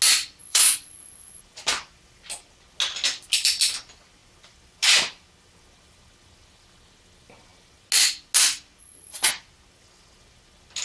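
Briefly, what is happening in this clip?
Click-type torque wrench tightening cylinder-head bolts, giving sharp clicks, some in quick pairs, as each bolt reaches its 65 ft-lb setting, with bursts of smaller ratchet clicks between pulls.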